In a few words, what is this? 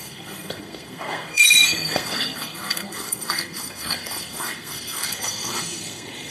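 mixing bowl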